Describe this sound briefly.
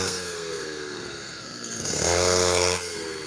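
Petrol brush cutter with a wheat-harvesting blade.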